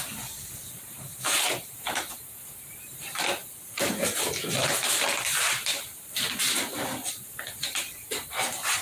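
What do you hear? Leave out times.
Masking tape being handled, pressed and rubbed down onto a model airplane's wing tip, heard as irregular soft rustles, crinkles and small clicks.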